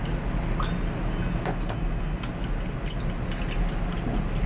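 Metal spoon clinking against a ceramic bowl while stirring a thin sauce: scattered light clicks, one sharper about one and a half seconds in and more frequent through the second half, over a steady low hum.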